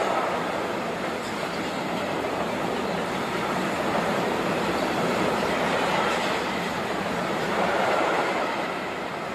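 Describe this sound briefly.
Long freight train of bulk hopper wagons rolling past close by.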